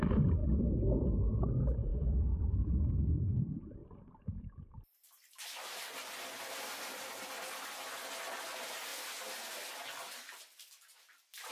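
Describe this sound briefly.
Water running and splashing steadily, in three stretches broken by abrupt cuts.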